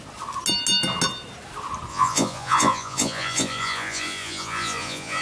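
Wire mesh skimmer knocking against the rim of an iron wok as freshly fried potato strands are shaken and drained over the oil: a series of sharp metallic clinks that ring briefly, a few about half a second in and four more evenly spaced after. Small birds chirp repeatedly near the end.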